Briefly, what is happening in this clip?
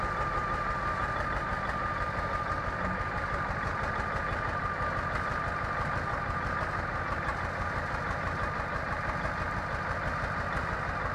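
Competition pulling tractor's large engine idling steadily: a fast, even firing beat with a steady high whine over it.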